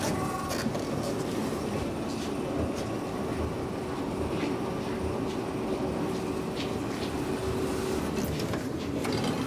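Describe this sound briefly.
Metro train running through the station: a steady rumble and hum.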